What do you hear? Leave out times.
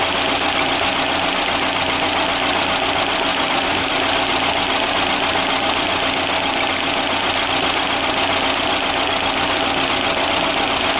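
Citroën C3 1.5 engine idling steadily under the open hood, a constant even hum and hiss with no change in pitch or level, run to push air out of the cooling system while coolant is being refilled.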